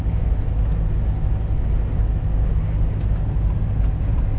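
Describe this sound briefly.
Volvo FH 460 truck's 13-litre six-cylinder diesel engine running steadily at cruising speed, heard from inside the cab as a constant low drone with road noise.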